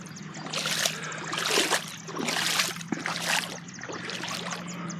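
Legs wading through knee-deep floodwater, a swish and slosh of water with each stride at a steady walking pace.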